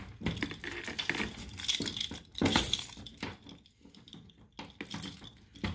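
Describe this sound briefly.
Keys on a ring jangling and clicking against a vending machine as a tubular key, its notch shaved off, is turned in the lock and the door is worked open: a run of irregular metal clinks, rattles and knocks.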